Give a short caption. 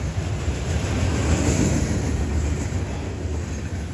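Covered hopper cars of a CSX freight train rolling past, their steel wheels rumbling and clattering on the rails, with brief high squeals now and then.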